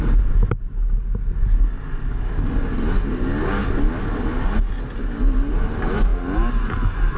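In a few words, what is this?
motorcycle engine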